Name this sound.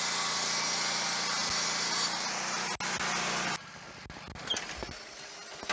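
sawmill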